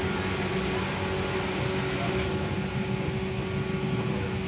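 JR West 117 series electric train running, heard from inside the passenger cabin: steady rumble of wheels on rail with a constant hum from the traction motors and gearing.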